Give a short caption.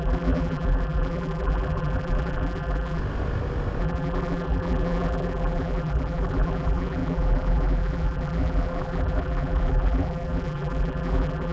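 Steady running noise of a car being driven, tyres and engine in a low, even rumble with a faint steady hum.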